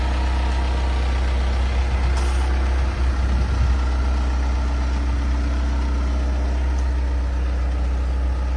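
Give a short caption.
Mitsubishi L200 pickup's diesel engine idling steadily with a low, even hum.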